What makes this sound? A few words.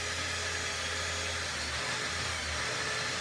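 track saw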